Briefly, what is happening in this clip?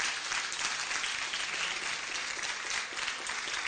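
Audience applauding.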